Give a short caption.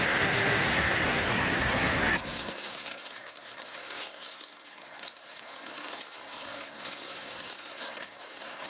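Hailstorm.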